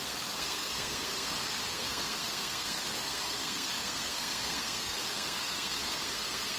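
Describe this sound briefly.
Small waterfall splashing onto rocks and a shallow stony creek: a steady, even rush of falling water.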